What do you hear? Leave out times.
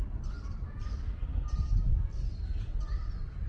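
Birds calling repeatedly in short high chirps.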